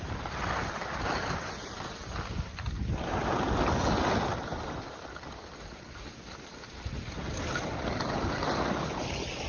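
Wind buffeting the microphone of a camera carried by a moving skier, with the hiss of skis sliding over packed snow swelling and fading in waves every few seconds.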